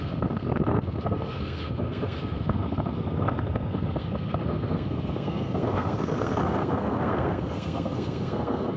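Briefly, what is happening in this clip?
Wind buffeting the microphone of a moving motorcycle, over the steady running of its engine, with a faint steady high whine.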